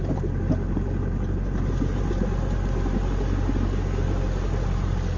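A motor vehicle's engine running steadily at constant speed, a low, even drone, as the vehicle travels along a rough mud track.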